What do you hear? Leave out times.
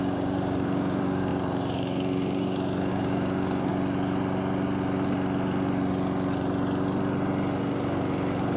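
Petrol walk-behind lawn mower engine running at a steady speed, its self-propelled drive engaged but not driving the wheels.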